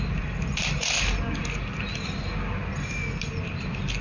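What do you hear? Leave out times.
Plastic 9×9 puzzle cube being turned by hand: short, sharp clicks of its layers snapping round, singly or in quick little runs.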